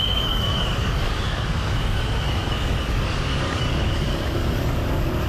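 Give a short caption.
Dense street traffic of motor scooters and cars: a steady, loud low rumble of many small engines and road noise.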